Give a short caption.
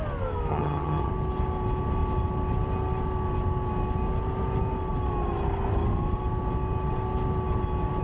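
Brushless electric motor and propeller of an Apprentice S 15e RC trainer plane whining in flight over heavy wind rush on the microphone. The whine's pitch follows the throttle.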